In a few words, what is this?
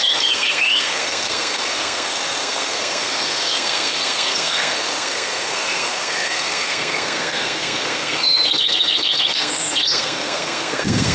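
bird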